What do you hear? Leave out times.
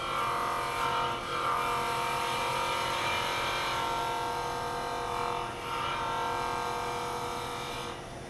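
Wood lathe running while a handheld turning tool cuts the spinning wood. The cutting noise comes in several passes and breaks off briefly between them.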